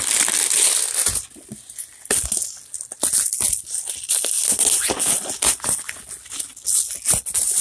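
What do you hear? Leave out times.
Clear plastic packaging bag crinkling as it is handled, in irregular bursts with sharp clicks and short pauses.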